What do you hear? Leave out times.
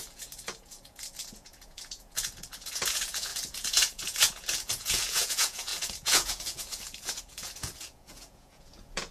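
Foil wrapper of a pack of baseball trading cards being torn open and crinkled.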